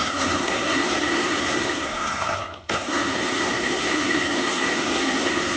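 Countertop blender grinding roasted peanuts, palm sugar, dried chillies and garlic with water into a peanut sauce paste. The motor runs steadily, cuts out briefly a little under three seconds in, then starts again.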